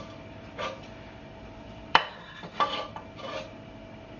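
A slotted wooden spoon scooping steamed broccoli and cauliflower out of a pan of water and into a glass baking dish: about five knocks and scrapes of wood against the pan and dish, with one sharp knock about two seconds in.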